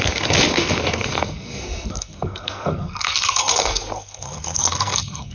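Chips being bitten and chewed close to the microphone: a run of crisp, irregular crunches, with a cluster of sharper crunches about three seconds in.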